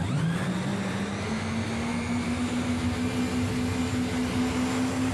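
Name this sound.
motorboat engine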